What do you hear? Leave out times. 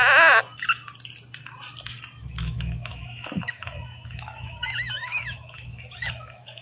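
Newborn Pinscher puppies suckling, with many small wet clicks and smacks and thin high whimpers.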